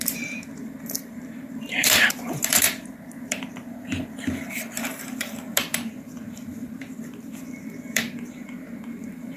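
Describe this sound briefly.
African grey parrot hammering at a plastic ballpoint pen on a wooden desk with its beak.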